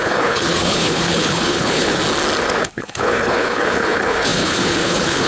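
1972 Weiler Matador SV lathe turning while boring the inside diameter of a steel ring, fast-forwarded 16 times, which gives a dense, steady mechanical whirr. The sound drops out briefly about two and a half seconds in.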